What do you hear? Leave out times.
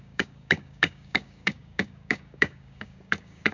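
Fadir Tools small adze chopping into the bowl of a banksia wood spoon blank braced on a log stump, a sharp strike each time.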